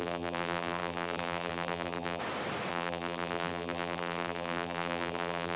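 Fast river rapids rushing over rocks: a steady, even noise of white water.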